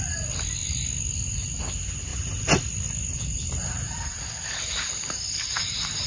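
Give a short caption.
Crickets chirring steadily.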